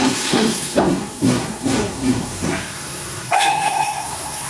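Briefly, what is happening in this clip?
GNR V class 4-4-0 steam locomotive No.85 Merlin hissing steam.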